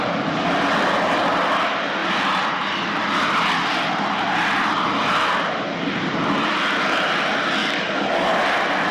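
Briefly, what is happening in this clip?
AV-8B Harrier II's Rolls-Royce Pegasus vectored-thrust turbofan holding the jet in a hover: loud, steady jet noise with a faint whine running through it.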